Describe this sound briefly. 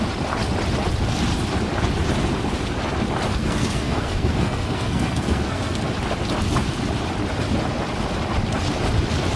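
Large hot spring gurgling constantly, a steady, even rush of bubbling water with no pauses.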